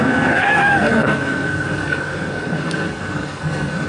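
A single short meow-like call, rising and then falling in pitch, followed by a sharp click, over a steady high-pitched whine.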